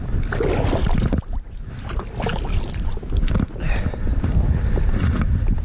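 Hands splashing and swishing in lake water over the side of an inflatable boat, rinsing off fish blood, in irregular splashes with brief lulls. Wind rumbles on the microphone throughout.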